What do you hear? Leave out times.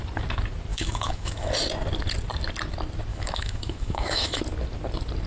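Close-miked wet chewing and slurping of spicy chicken noodles and chicken meatballs, with frequent small clicks and crunches, over a steady low hum.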